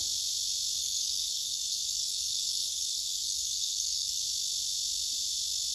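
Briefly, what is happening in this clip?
Male cicadas singing.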